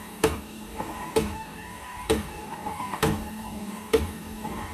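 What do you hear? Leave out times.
Small electric motors and gearboxes in a model Bismarck battleship's forward gun turrets, whirring steadily as the turrets rotate and the guns elevate.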